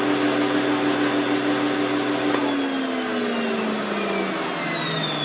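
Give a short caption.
Bosch AXT 2200 Rapid garden shredder switched on with a click.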